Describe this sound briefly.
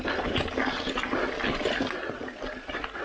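Mountain bike clattering over rocky singletrack: tyres crunching and bumping over rock and dirt, with the bike's chain, frame and fork rattling and sharp knocks on each hit.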